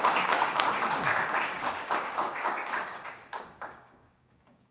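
Audience applauding, dying away with a few last claps about four seconds in.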